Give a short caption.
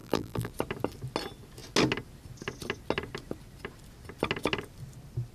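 Cleaver chopping on a thick wooden chopping block.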